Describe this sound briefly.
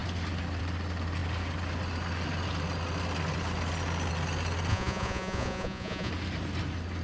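Takeuchi TL250 compact track loader's diesel engine running steadily with a low drone while the loader pushes and grades dirt and rock with its bucket. Short clanks and rattles from the tracks and bucket come now and then.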